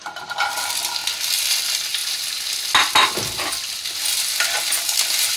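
Chopped okra tipped into hot oil in a non-stick wok, setting off a steady sizzle that builds about half a second in and carries on. Two sharp knocks sound a little past halfway.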